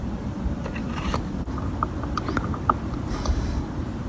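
Fuel-tank filler cap being put back on by hand: faint handling ticks and a brief rubbing of the cap turning on the filler neck, then one sharp click near the end as the cap ratchets tight.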